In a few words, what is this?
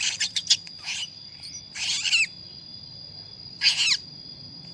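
cockatoo chick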